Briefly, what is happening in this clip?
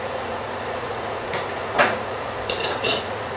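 Metal fork and knife clinking and scraping against china plates and tapping down on a wooden board: about a dozen short, separate clinks at uneven intervals, a few of them sharper and louder.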